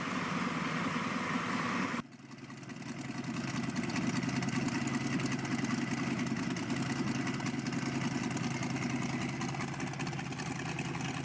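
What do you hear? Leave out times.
Boostpower twin-supercharged EFI marine engine idling steadily on the trailer.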